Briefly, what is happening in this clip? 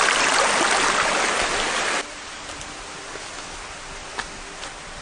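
Shallow rocky stream running, a loud steady rush of water.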